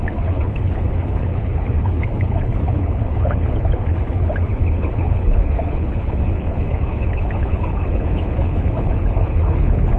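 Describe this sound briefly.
Shallow stream running over stones, a steady rush of water with small scattered splashes and drips.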